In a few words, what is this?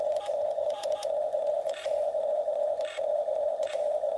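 toy excavator motor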